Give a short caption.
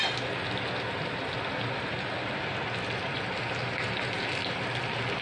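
Tempering sizzling in hot sesame oil in a small pan: sliced small onions, curry leaves and dried red chillies frying.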